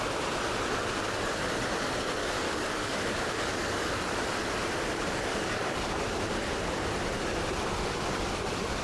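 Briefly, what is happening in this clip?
A mountain torrent cascading over rock: a steady, even rush of white water.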